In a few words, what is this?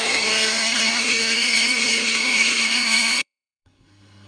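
food processor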